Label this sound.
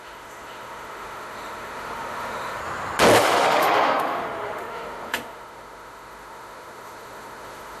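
rifle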